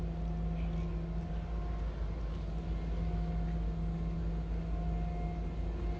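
Steady low drone of the MS Chi-Cheemaun ferry's engines and machinery, a deep rumble with a constant hum on top.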